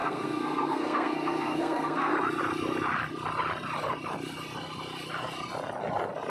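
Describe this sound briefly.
Motorcycle engine running steadily while riding over a loose gravel road, with the tyres crunching over stones.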